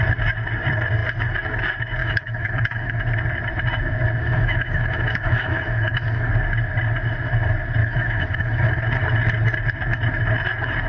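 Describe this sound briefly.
Off-road buggy driving steadily along a gravel dirt track: an unbroken drone of motor and drivetrain mixed with tyre noise on the gravel.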